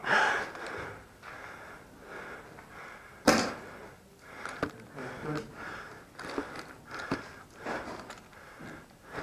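Footsteps and gear rustle on a debris-strewn concrete floor, short soft sounds about every half second to a second, with one sharp crack about three seconds in.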